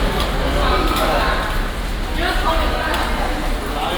站越站人行地下道, Hsinchu City - Walk in the underground road
Walk in the underground road, Traffic sound, The train runs through